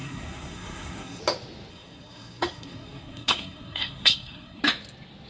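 A cleaver chopping grilled fish on a thick wooden chopping block: about six sharp knocks, roughly one a second, starting about one and a half seconds in. Steady street noise comes before them.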